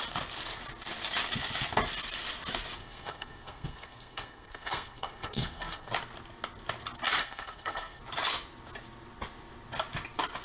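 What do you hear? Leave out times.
Hands tearing open a sealed hockey trading-card box and handling its foil packs: tearing and crinkling of wrapping and cardboard, with scattered clicks and taps.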